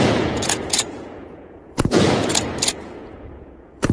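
Pump-action shotgun firing three shots about two seconds apart, the first right at the start, each crack trailing off over about a second. Between shots come two sharp metallic clacks of the pump being racked back and forward.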